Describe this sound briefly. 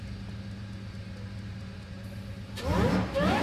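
Car engine idling.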